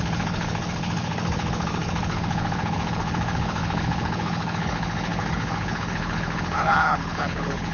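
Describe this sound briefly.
Small stationary diesel engine running steadily, driving a Parker hydraulic pump on a drilling rig through a spinning shaft coupling, with an even hum.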